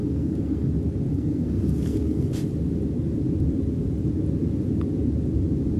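Steady low background hum, with two faint clicks about two seconds in and half a second apart.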